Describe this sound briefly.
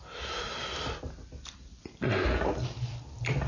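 Close-miked chewing and wet mouth sounds of someone eating rice cake in curry sauce.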